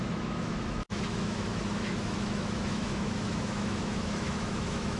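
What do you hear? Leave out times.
John Deere STS combine harvester running steadily while harvesting: a continuous engine and threshing-machinery drone with a steady hum.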